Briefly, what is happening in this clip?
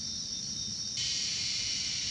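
Steady, shrill chorus of insects trilling without a break, with a few abrupt jumps in level where the background changes suddenly.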